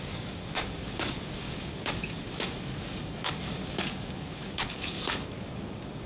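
About eight sharp, short taps, falling in loose pairs roughly a second and a half apart, over a faint steady hiss.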